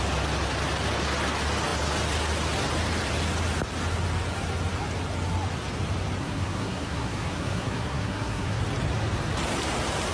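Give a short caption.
Steady rush of heavy storm rain and wind.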